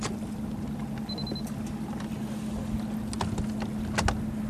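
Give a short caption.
Boat motor running with a steady low hum over a rumble, with a few light clicks.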